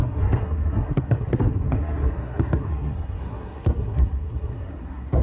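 Fireworks display: aerial shells bursting in rapid, irregular bangs over a continuous low rumble, with a loud bang near the end.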